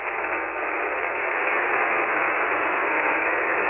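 Hiss of band noise from a shortwave receiver on 40-metre single sideband, filling the narrow voice passband with no signal on the frequency, slowly growing louder.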